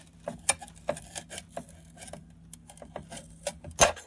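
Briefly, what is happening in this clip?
Flathead screwdriver prying and scraping under the glued transducer plate on the underside of a stainless steel ultrasonic cleaner tank.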